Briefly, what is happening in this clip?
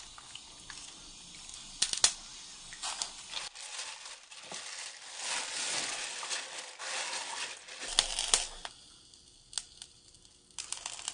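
Live webfoot octopus sizzling and crackling on a hot electric grill's wire rack, with sharp clicks of metal tongs against the grate as the octopus are laid down and pressed.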